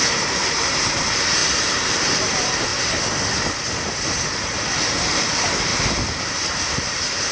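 AH-64 Apache helicopter running on the ground with its main rotor turning: its twin turboshaft engines give a steady high whine over the rotor noise.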